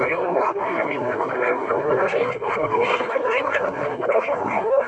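A pack of spotted hyenas giggling: many short, overlapping rising-and-falling calls in a dense, unbroken chorus. This is the excited giggling of hyenas crowding and mobbing a lioness.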